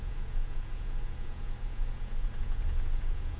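Steady low hum and rumble of an open microphone, with a few faint computer keyboard clicks about two to two and a half seconds in as the video is stepped through frame by frame.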